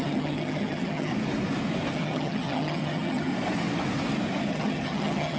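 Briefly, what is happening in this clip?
Passenger train double-headed by two diesel locomotives running through at speed.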